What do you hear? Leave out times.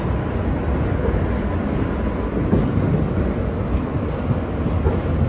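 An R143 subway car running along the track, heard from inside the car: a steady rumble of wheels on rail.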